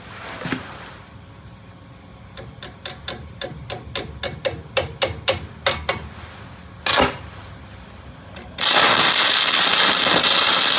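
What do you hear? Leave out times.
Stick (arc) welding a steel spindle onto a steel plate.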